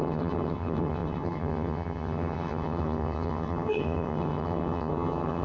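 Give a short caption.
Wind rushing over the microphone of a camera on a moving scooter, with road noise, steady throughout. A vehicle horn toots several times.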